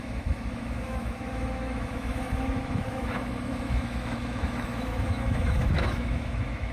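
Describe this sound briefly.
Caterpillar 312 hydraulic excavator's diesel engine running steadily as it works beside a dump truck, with a few sharp knocks.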